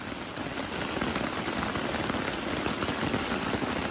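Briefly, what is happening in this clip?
Heavy rain falling on a nylon tarp and a wooden deck, with runoff pouring off the tarp's edge.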